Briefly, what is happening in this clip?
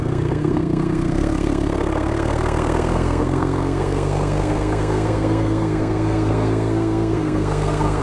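Honda ATC 200ES three-wheeler's single-cylinder four-stroke engine running while being ridden, pitch rising and falling with the throttle.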